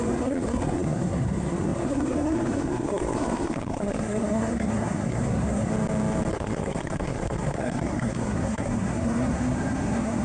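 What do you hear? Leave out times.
Honda CR85's 85cc two-stroke single-cylinder engine ridden hard, heard from a head-mounted camera: it revs up in repeated pulls, dropping in pitch between them.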